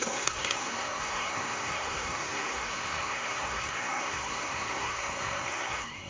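A Beyblade Burst top launched into a clear plastic stadium: a loud clatter of the launch and the top landing, a few skittering clicks, then the steady whirring hiss of the top spinning on the stadium floor. The whir drops to a quieter level about five and a half seconds in.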